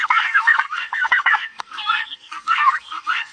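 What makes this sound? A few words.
turkey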